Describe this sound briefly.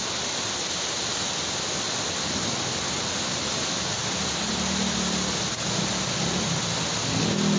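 Heavy rain pouring steadily onto a street, with motorcycle-sidecar tricycles and a motorcycle splashing past through standing water.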